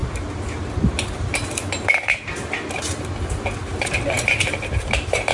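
Yamaha R15 M clutch plates and small metal parts clinking and scraping against each other as they are handled by hand in the clutch basket, a run of irregular light metallic clicks.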